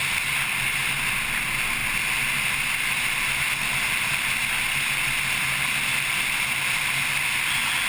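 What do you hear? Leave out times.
Porsche 911 Carrera S running at track speed, heard from a camera on its front hood as a steady, loud rush of wind and road noise with the engine note low underneath.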